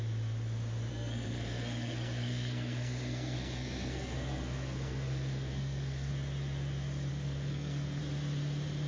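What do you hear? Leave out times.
Boeing 777-300ER's GE90 jet engines running at ground idle, a steady rush with low humming tones.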